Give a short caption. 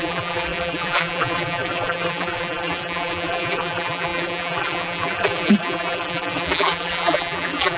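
Hands swishing and splashing rhizomes in river water, over a steady watery hiss with scattered splashes.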